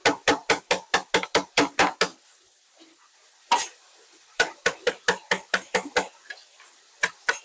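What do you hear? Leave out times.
Knife chopping on a cutting board: a few separate chops.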